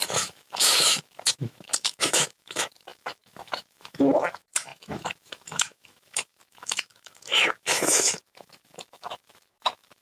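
Close-miked chewing and lip smacking of hand-eaten rice and curry: a dense run of short, irregular wet smacks and crunches.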